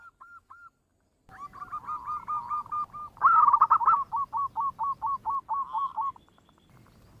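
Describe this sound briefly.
Zebra dove (perkutut) cooing.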